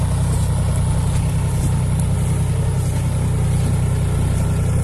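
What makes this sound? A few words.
tractor engine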